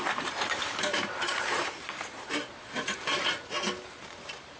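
Light clicks and clinks of metal hand tools being handled and set down, a scattered string of small taps that stops about four seconds in.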